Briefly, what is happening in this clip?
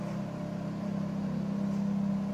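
Ferrari F430's 4.3-litre V8 idling steadily, with no revs.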